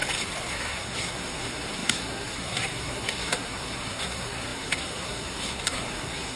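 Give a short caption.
Steel ice chisels jabbing down into lake ice to chip open a hole.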